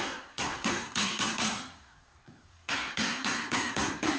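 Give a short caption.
Small hammer tapping rapidly around the edges of a wooden canvas frame to fit the canvas into it, in four runs of quick strokes with short pauses between them.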